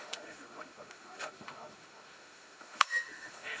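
Softball bat hitting a pitched ball: one sharp crack about three seconds in, with a short ringing tone after it. Shouting from teammates follows near the end.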